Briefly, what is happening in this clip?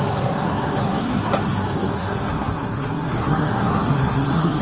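Steady noise of a road vehicle on the move: engine and tyre noise with no clear breaks.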